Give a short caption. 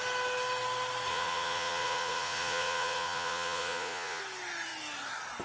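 Small handheld router running at full speed, its bit trimming laminate flush around the doorknob hole in a door, a steady high whine with cutting noise.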